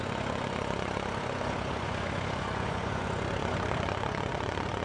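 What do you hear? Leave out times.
Engine of an old vehicle running.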